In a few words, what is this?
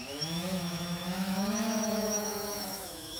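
drone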